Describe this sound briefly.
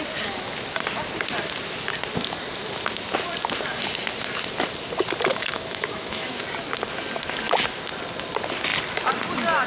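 A metal ladle knocking and scraping against a cast-iron pot as it stirs thick boiling porridge.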